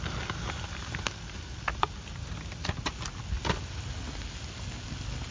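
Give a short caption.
Sirloin steaks sizzling on a grill over a campfire.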